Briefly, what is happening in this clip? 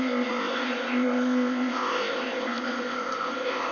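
Steady machinery hum of a gravel carrier's grab crane, its engine and winches running as it unloads gravel, with the pitch shifting slightly as the load changes.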